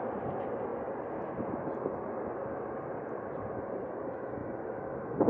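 Steady distant roar of a FedEx Boeing 767-300F's GE CF6 turbofans as the freighter rolls out after touchdown on the runway. Two short sharp knocks stand out about five and a half seconds in.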